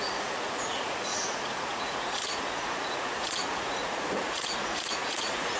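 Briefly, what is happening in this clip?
Open-air countryside ambience: a steady hiss with a few faint bird chirps.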